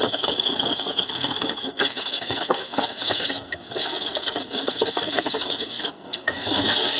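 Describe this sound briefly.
Plastic-bristle scrub brush scrubbing the inside of a stainless steel pan in a wet Bar Keepers Friend paste, a continuous scratchy scrubbing with a few brief pauses between strokes, working off stuck-on cooking residue.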